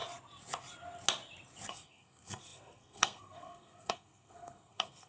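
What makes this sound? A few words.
knife chopping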